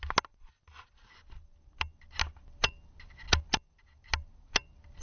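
A run of irregular sharp clicks and small taps over a low rumble, typical of handling noise from a rifle and scope-mounted camera while the shooter holds his aim.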